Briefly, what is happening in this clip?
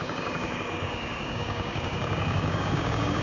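Electric hand mixer running steadily, its beaters whipping thick shea butter cream in a steel bowl.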